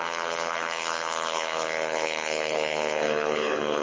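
Boeing-Stearman PT-17 biplane's Pratt & Whitney R-985 nine-cylinder radial engine and propeller running at power on a low pass. The drone falls slightly in pitch as it goes by.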